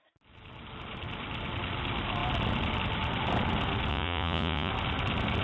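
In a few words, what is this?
motorcycles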